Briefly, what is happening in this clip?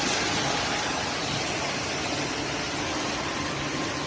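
Fast-flowing floodwater rushing through a street, a steady, unbroken rushing noise.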